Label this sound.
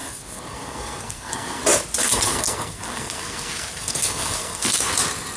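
footsteps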